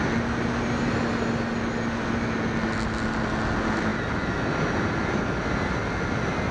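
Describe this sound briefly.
Wind rushing over the onboard camera of an FPV model aircraft in flight, with the steady whine of its electric motor.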